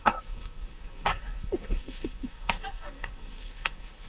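A person's voice in a quick run of short, pitched bursts, over a steady low rumble and several sharp clicks.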